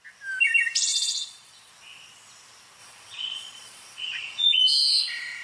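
Birds chirping and trilling in two short bouts of high calls, one starting about half a second in and a longer one from about three and a half seconds in, with a pause between them.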